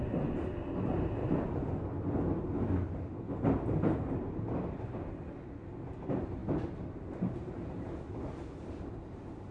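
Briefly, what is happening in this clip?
Onboard sound of a Tokyu 3000 series train's Toshiba IGBT inverter and traction motors: several whining tones fall steadily in pitch as the train slows under regenerative braking.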